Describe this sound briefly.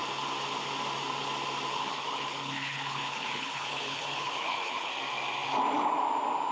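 Braun hand-held immersion blender running in its plastic beaker, blending a thin mix of dry milk powder, water and sunflower oil.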